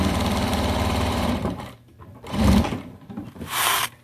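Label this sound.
sewing machine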